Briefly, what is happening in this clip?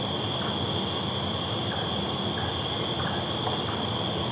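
Night chorus of crickets and other insects: a steady high-pitched shrilling in several pitches.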